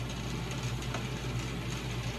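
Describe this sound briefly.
A steady low hum over an even hiss.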